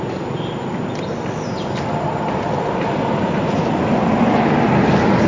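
Steady outdoor background rumble that grows louder through the second half, with a few faint high bird chirps.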